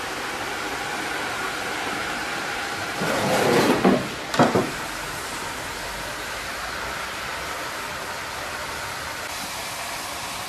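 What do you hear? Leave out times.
Tap water running into a stainless-steel sink during washing up.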